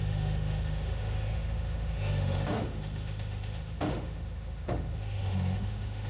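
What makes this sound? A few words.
diesel engine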